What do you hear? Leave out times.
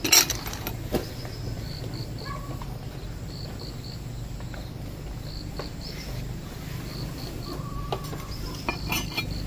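Scattered sharp metallic clicks and clinks from handling a scoped air rifle on its rest.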